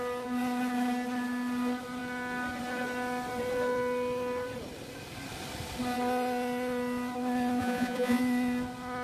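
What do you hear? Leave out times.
CNC router spindle running with a steady high whine as its bit cuts triangular grooves into a wooden door panel.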